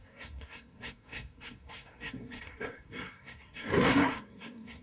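Red colouring pen scratching on a colouring-book page in quick, even strokes, about four a second, with one louder brief rustle about four seconds in.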